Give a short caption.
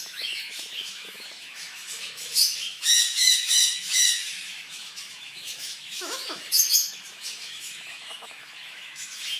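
Pet parrots squawking and chirping, with many short, high-pitched calls coming one after another.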